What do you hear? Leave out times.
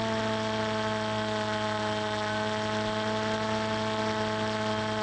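Electric motor and propeller of a FliteTest Blunt Nose Versa Wing in flight, heard from its onboard action camera: a steady hum over rushing air.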